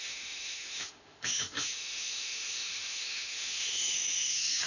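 Hobby servos of a 3D-printed robot gripper running as the fingers open and close: a steady, high-pitched gear whir. It breaks off briefly about a second in and cuts off suddenly near the end.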